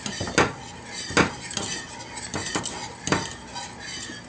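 Wire balloon whisk clinking and scraping against the sides of a stainless-steel saucepan as it stirs thickening pastry cream (crème pâtissière), in repeated, irregularly spaced strokes.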